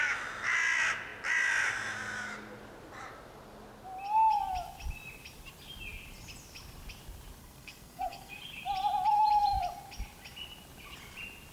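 Crows cawing harshly three times in quick succession, scolding a perched owl. Later an owl hoots twice, the second hoot long and drawn out, among scattered short high chirps of small birds.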